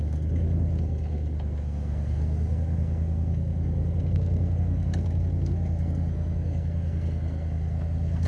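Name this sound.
SUV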